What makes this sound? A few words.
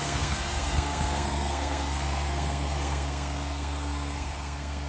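mower engine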